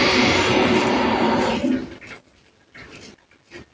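Aluminium double-edge safety razor with a Wilkinson Sword blade scraping through lathered stubble on the neck. One long stroke dies away about two seconds in, followed by a couple of short strokes near the end.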